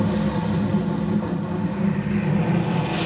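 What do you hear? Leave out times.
Dolby Atmos demo trailer sound played back by a Sony HT-X8500 soundbar and picked up in the room.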